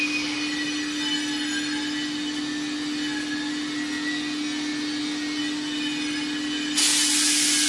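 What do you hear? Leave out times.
Tyre-shop machinery: a steady one-pitch machine hum.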